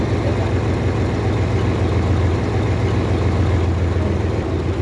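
Farm tractor's diesel engine idling steadily.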